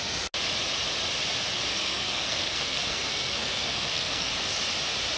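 Waterfall with water pouring over a wide stone ledge, rushing steadily. The sound drops out for a split second about half a second in.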